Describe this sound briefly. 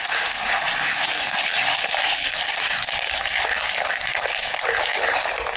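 A wire whisk beats egg yolks and sugar in a glass bowl.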